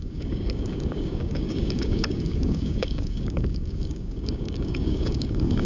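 Snowboard sliding over snow with wind buffeting the camera's microphone: a heavy, steady low rumble, with scattered sharp ticks.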